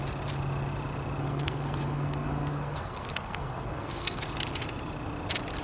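Thin Bible pages being leafed through, rustling and crackling in a run of sharp clicks in the second half. Under it a steady low hum fades out about halfway.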